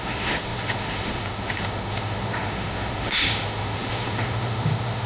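A golf club striking a ball from the fairway: one sharp crack about three seconds in, with a short tail after it.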